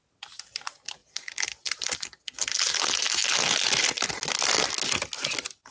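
Foil wrapper of a Panini Prizm trading-card pack being handled and torn open by hand: a few light crinkles, then from about two and a half seconds in about three seconds of dense, loud crinkling and tearing, ending in a few small ticks.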